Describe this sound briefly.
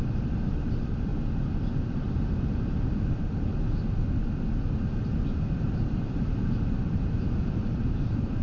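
Steady low rumble of a moving vehicle's engine, even and unbroken.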